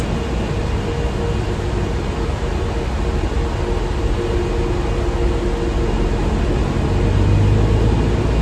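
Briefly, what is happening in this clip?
Cabin noise at the rear of a MAN Lion's Intercity LE 13 bus under way: the engine's low rumble mixed with road noise.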